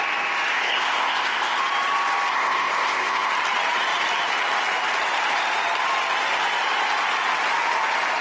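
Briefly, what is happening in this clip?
Large arena audience applauding steadily.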